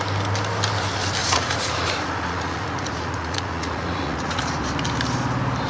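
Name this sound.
prop handling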